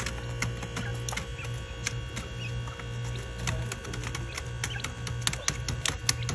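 Quail pecking and scratching at newspaper on a cage floor: irregular sharp ticks, coming more often in the second half, over a steady low hum.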